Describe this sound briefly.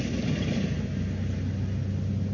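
Rice combine harvester's engine running steadily, a low even drone.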